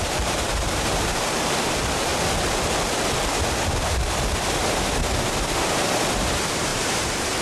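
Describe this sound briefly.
Tropical cyclone wind and heavy rain making a loud, steady rush of noise, with gusts buffeting the microphone in uneven low rumbles.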